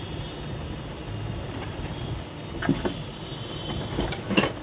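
Steady background noise with several short, sharp knocks and clicks in the second half, from things being handled and set down on a wooden workbench.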